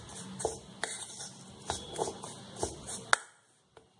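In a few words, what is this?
spatula and bowl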